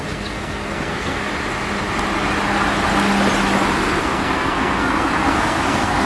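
Background road traffic: a vehicle passing, its noise swelling about halfway through and easing off near the end, over a steady low hum.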